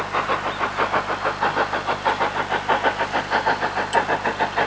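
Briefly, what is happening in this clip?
Distant steam locomotive working steadily, its exhaust beats coming as a fast, even chuffing that keeps up without a break.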